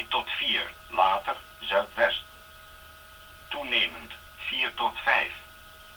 workum, het zool: marina, berth h - the city, the country & me: wheather forecast
wheather forecast of the netherlands coastguard at 11:05 pm on channel 83
the city, the country & me: june 20, 2013